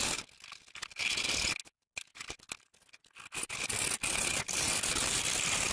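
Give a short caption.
Handsaw cutting through plywood.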